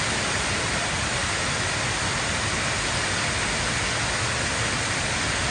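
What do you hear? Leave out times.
Jewel Changi Airport's Rain Vortex, an indoor waterfall pouring from an opening in a glass dome into a round basin: a steady, even rush of falling water.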